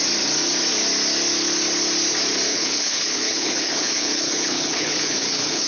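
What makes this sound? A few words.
motorcycle engine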